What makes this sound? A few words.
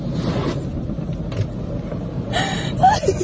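car wash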